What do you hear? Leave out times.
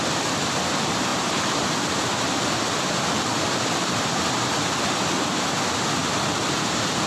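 Waterfall cascading over low rock ledges.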